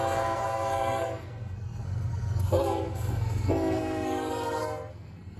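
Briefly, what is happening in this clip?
Approaching diesel freight locomotive's air horn sounding a series of multi-note blasts, long ones with short ones between, in a grade-crossing pattern, over the steady low rumble of the engines. The horn and rumble grow louder as the train nears.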